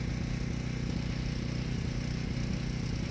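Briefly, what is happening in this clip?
A car's engine running steadily, with road and tyre noise, heard from inside the moving car.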